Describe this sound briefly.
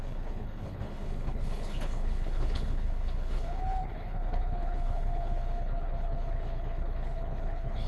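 Inside a MAN NG313 articulated city bus with a MAN D2866 LUH24 diesel and Voith D864.3E automatic gearbox.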